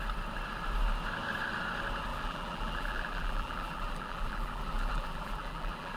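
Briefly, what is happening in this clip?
Mountain bike tyres rolling over a gravel track on a fast descent, with wind rumbling on the microphone.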